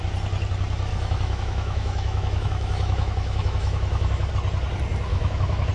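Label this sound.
boat engine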